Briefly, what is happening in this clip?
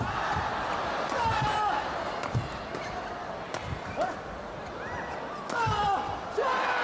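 Badminton rally on an indoor court: sharp cracks of rackets striking the shuttlecock and squeaks of shoes on the court.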